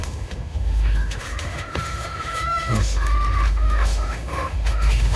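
A rooster crowing: one long held call starting about half a second in that drops in pitch at its end, followed by a few shorter notes.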